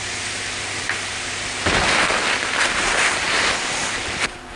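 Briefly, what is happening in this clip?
Mercedes CLK 230 Kompressor's supercharged four-cylinder engine idling steadily just after an oil change, with a few sharp knocks and two stretches of rustling, clattering noise over it.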